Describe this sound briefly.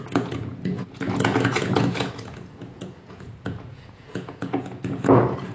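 A fork clicking and scraping against a ceramic bowl as flour is stirred into a wet batter, a rapid run of small ticks.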